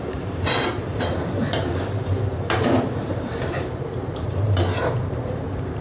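A steel spatula scraping and clinking against a metal kadai while stirring pointed gourd in a thick spiced curd masala: a run of separate strokes, the loudest about a half, two and a half and four and a half seconds in.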